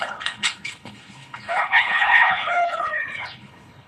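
A rooster crowing once, a call of about two seconds that falls in pitch at its end. A few sharp knocks come in the first second before it.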